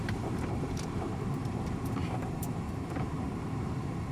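Car driving, heard from inside the cabin: a steady low rumble of engine and tyres, with a few faint clicks.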